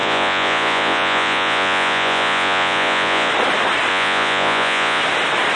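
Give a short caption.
Steady rushing roar inside a BMW E36 M3 race car's cabin.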